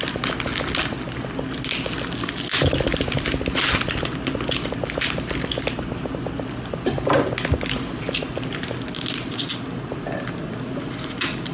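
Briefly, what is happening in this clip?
Plastic bag crinkling and crackling as hands dig through a seafood boil, with scattered sharp cracks and crunches of crab-leg shells being broken, and chewing and sucking sounds.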